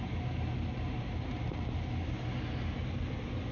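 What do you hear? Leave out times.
Steady low hum and hiss of an aquarium filter running, its water flow and motor making an even drone with no distinct events.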